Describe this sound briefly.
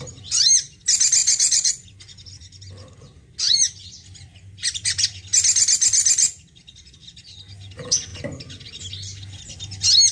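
Male olive-backed sunbird calling in short bursts of high, rapid chirping twitters.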